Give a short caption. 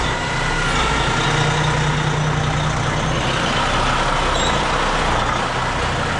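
Large diesel crane truck's engine running steadily.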